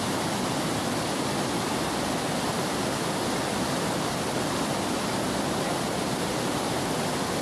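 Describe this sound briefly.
Swollen, fast-flowing floodwater of a river rushing past.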